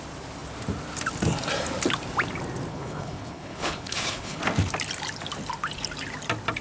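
Water trickling and splashing as fish are lifted in a landing net and handled in a water-filled box, with several short knocks and clicks.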